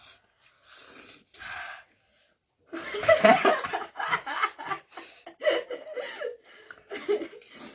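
A couple of short, noisy breaths, then a man and a woman burst into loud laughter about two and a half seconds in, laughing on in fits to the end.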